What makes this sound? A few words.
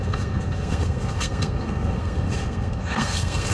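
camping gear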